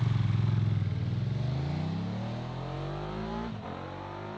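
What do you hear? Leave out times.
KTM 1290 Super Duke R's V-twin on its original stock exhaust, pulling away and accelerating up through the gears.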